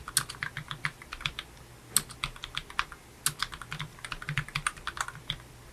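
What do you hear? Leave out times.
Typing on a Redragon K589 low-profile mechanical keyboard with Outemu Red linear switches and a tape mod.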